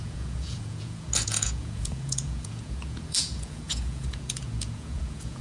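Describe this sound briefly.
Plastic LEGO bricks clicking and clattering as they are picked up, handled and pressed together: scattered, irregular sharp clicks with a few short rustles.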